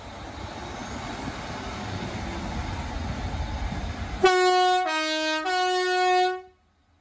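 Class 150 diesel multiple unit running in with a rising rumble, then sounding its two-tone horn about four seconds in: high, low, then high again, for about two seconds. The sound cuts off suddenly.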